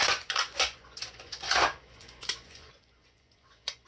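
Clear plastic action-figure packaging crinkling, with several sharp clicks and snaps as the figure and its plastic display stand are pulled free; it stops about three seconds in.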